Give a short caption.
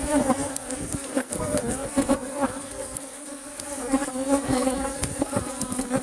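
Honey bees from a defensive colony buzzing loudly around an opened hive: a dense, steady hum with single bees zipping close past and their pitch swinging up and down, over frequent brief knocks and bumps.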